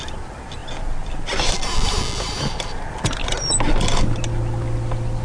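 A spinning rod being cast and worked from a bass boat: a short hissing rush about one and a half seconds in, a few reel clicks, then a steady low electric hum that starts about four seconds in, fitting a bow-mounted trolling motor.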